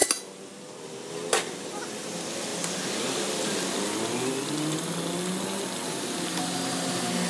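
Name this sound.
cooking pot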